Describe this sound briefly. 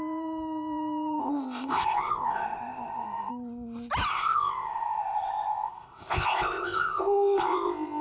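Dog howling.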